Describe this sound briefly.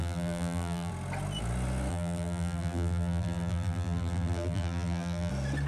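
2004 CAT 247 compact track skid steer's diesel engine running steadily at working speed while the machine tracks and works its bucket in a soil pile, with a wavering whine above the engine note and scattered light clicks.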